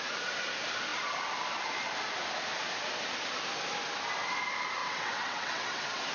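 Steady rush of falling and splashing water in an indoor water park, from slide outflows and pools, with faint voices in the background.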